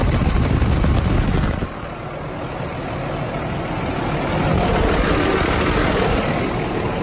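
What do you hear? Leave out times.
Diesel engine of a 2009 International ProStar truck idling, loud close to the open engine bay.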